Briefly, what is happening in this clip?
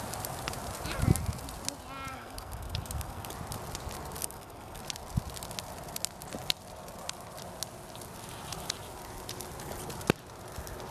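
Bonfire of cut blackberry vines burning, crackling with many sharp pops scattered throughout over a steady rushing noise.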